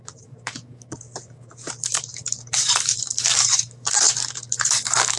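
Foil wrapper of a trading-card pack being torn open and crinkled by hand, in quick crackling bursts from about two seconds in. Before that, a few light clicks as the cards are handled.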